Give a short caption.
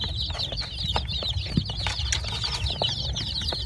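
A brood of baby chicks peeping continuously.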